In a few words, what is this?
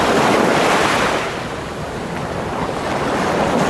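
ocean waves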